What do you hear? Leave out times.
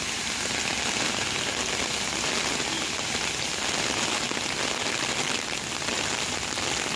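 Heavy rain pouring down steadily onto a wet road and puddles, a dense, even hiss.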